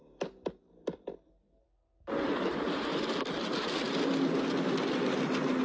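A car's exhaust popping and cracking, four sharp bangs in quick succession. Then a sudden change to the loud, steady rush of a car being driven hard at speed, with wind and road noise and a steady engine drone, as its exhaust spits flames.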